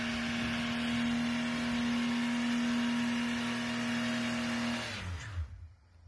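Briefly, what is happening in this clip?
Ford AU Falcon doing a burnout.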